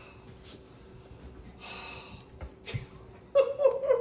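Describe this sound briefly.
A man crying with emotion: long shaky breaths in and out.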